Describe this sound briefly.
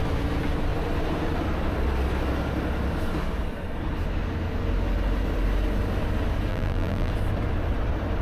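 Volvo FH 460 truck's diesel engine running at low road speed, heard from inside the cab as a deep rumble that rises and falls with the throttle.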